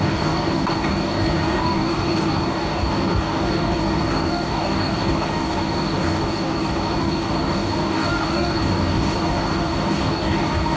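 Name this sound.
motor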